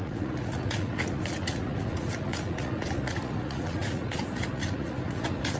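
A tarot deck being shuffled by hand, overhand style: packets of cards slapping and snapping together in quick irregular strokes, several a second. A low steady hum runs underneath.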